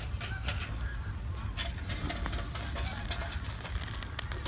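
Fire crackling: scattered small pops and ticks from the burning charcoal and the sparking stove, over a steady low rumble.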